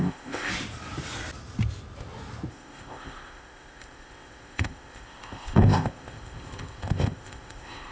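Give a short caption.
Small clicks, taps and rattles of hand tools, wire and a fuse tap being handled during wiring work.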